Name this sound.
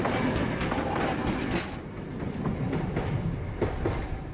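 passenger train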